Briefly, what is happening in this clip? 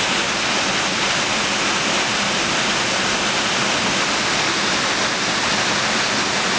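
A waterfall rushing: a steady, unbroken sound of falling water.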